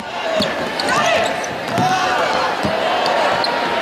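A basketball bouncing on a hardwood court, three thuds at uneven intervals, with voices in a large arena.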